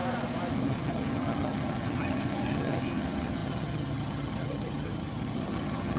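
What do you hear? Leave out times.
Small step-through motorcycle engines running at idle, with people talking around them.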